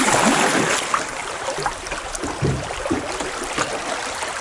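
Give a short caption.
Flowing river water around a canoe under way, a steady rushing hiss with a few dull knocks.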